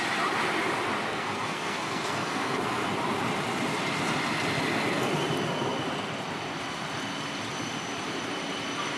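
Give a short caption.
CAF Urbos 3 electric tram running on its rails past close by: continuous rolling and rushing noise.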